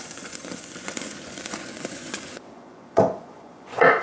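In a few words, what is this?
sizzling steak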